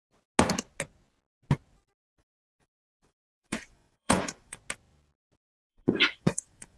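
Computer keyboard keystrokes: several short runs of quick key clicks, separated by pauses.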